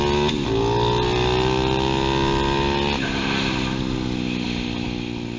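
Stock 140cc pit bike engine at race revs, heard from on board: the pitch climbs, dips sharply and picks up again about half a second in, climbs again, then drops off about three seconds in and falls away gradually as the throttle eases.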